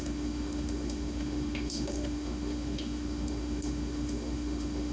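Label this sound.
strainer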